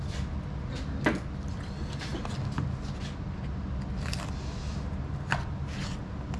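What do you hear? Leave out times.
Parts and cardboard packaging being handled: scattered clicks, knocks and scrapes, a few sharper knocks standing out, over a steady low hum.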